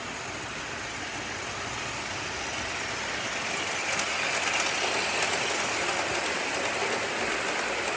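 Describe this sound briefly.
O gauge model train running along the track: the locomotive's motor and the wheels of the loco and coaches make a steady rolling whirr that grows louder as the train approaches.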